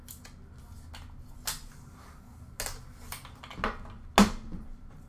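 Clear plastic shrink-wrap crinkling and crackling as it is peeled off a hockey card box, in irregular sharp clicks and crackles, the loudest about four seconds in.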